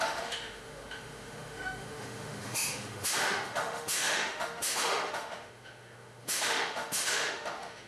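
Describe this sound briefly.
Power hammer striking a hand-held top tool on red-hot bar stock, in short runs of rapid blows with brief pauses between.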